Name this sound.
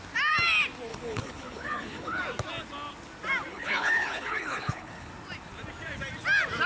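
shouting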